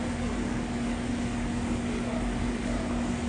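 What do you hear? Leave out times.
Probat G75 drum coffee roaster running at the green-coffee intake stage: a steady mechanical drone of motors and fans with a constant low hum, unchanging throughout.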